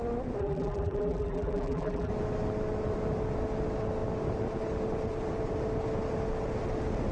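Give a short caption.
Big-bike motorcycle engine pulling at highway speed, heard from the rider's seat over heavy wind rush on the microphone.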